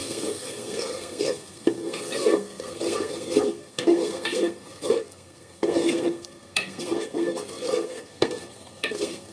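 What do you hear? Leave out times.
Spatula stirring and scraping through spice gravy frying in oil in a pot, over a steady sizzle. The scraping comes in quick bursts in two spells.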